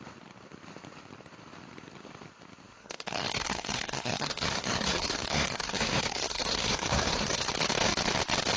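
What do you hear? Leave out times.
Premier Salute 'Gorshochek – vari!' ground firework fountain burning.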